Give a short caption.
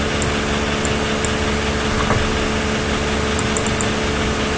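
Steady hum with several fixed tones, under scattered light ticks, typical of a computer mouse being clicked and its wheel scrolled.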